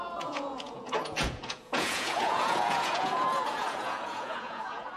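A sharp thud about one and a half seconds in, then a loud crash at about two seconds as more of the wrecked wooden wall and debris falls, with a clattering spread after it. Many overlapping audience voices react around it.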